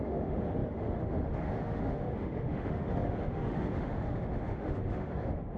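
Wind buffeting the camera's microphone: a loud, steady rumbling rush of noise.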